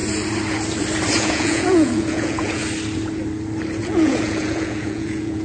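Small sea waves lapping over a pebble shore, with a steady low droning hum underneath. Two short falling calls stand out, about two seconds apart.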